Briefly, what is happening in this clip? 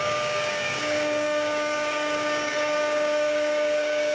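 CNC router spindle running steadily as it cuts the wood of a door panel: several held machine tones over a continuous hiss.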